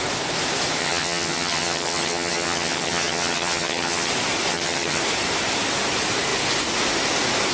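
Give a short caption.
Rain pouring steadily onto a tiled courtyard, an even hiss with no let-up.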